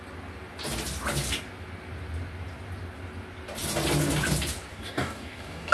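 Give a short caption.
Kitchen tap at a stainless-steel sink running in several separate bursts of water as dishes are rinsed, with clinks of crockery and utensils.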